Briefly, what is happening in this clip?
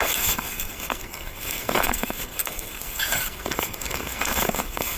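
ICE recumbent trike rolling down a steep rocky dirt trail: tyres crunching over stones and leaf litter, with irregular knocks and rattles from the frame.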